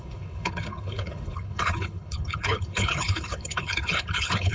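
Wire whisk clicking and tapping against a mixing bowl as it is stirred through a liquid butter mixture: a few separate clicks, then a quick, irregular run of clicking from about halfway through.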